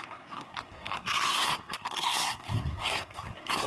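Crunchy food chewed close to the microphone, with irregular crunches and clicks.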